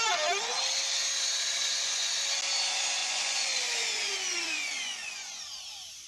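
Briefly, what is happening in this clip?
Small trim router cutting a finger-pull groove in beech along a fence.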